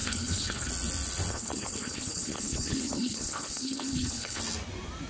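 Electric tattoo machine running with a steady high-pitched whine, cutting off suddenly about four and a half seconds in.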